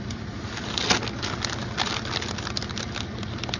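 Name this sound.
boat engine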